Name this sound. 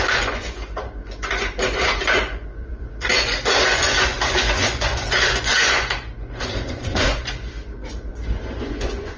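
dishes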